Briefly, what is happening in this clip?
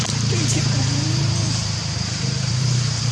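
A steady low motor hum with a slight pulse, like an engine running nearby.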